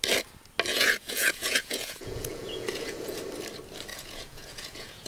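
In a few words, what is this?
stirring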